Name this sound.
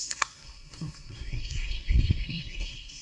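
songbird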